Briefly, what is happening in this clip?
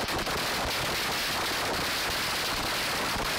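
Strings of firecrackers going off on the pavement in rapid, continuous bangs, loud enough to overload the phone's microphone into distortion.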